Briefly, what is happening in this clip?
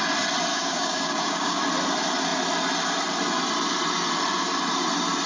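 Steady, continuous hiss of steam escaping from a standing steam locomotive around its cylinders, with no exhaust beats.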